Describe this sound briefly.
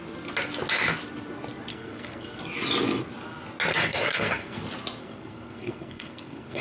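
Clam shells clinking and clattering against each other and the plate as opened cherrystone clams are picked up and set back down: several separate short, sharp clacks.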